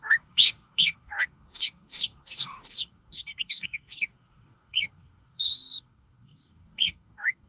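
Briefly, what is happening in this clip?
Oriental magpie-robin (kacer) singing in the fast, erratic 'konslet' style: a varied run of sharp whistled notes, quick chattering trills and harsh rasping notes, in bursts broken by short pauses.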